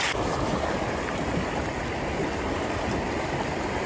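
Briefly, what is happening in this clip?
Creek water rushing steadily over a shallow riffle.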